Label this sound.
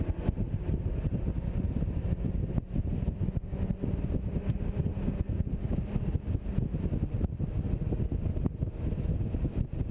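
car engine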